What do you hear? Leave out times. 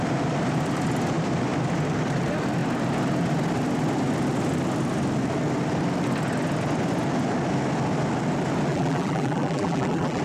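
Many small go-kart engines running together in an indoor kart hall, a loud, steady drone.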